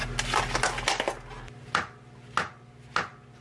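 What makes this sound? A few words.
kitchen knife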